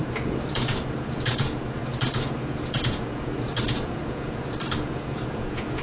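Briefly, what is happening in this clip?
Typing on a computer keyboard: uneven runs of keystrokes with short pauses, as a list of names is typed out.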